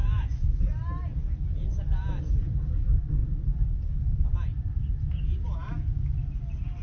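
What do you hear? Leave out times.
Low rumble of wind buffeting the microphone, with distant voices calling out on the field and a few sharp clicks.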